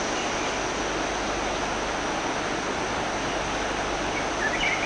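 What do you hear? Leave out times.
Forest ambience: a steady hiss under a continuous high insect drone.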